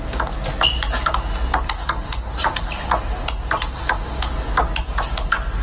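Table tennis ball clicking off the bats and the table in a fast rally, about three to four sharp clicks a second, stopping about half a second before the end.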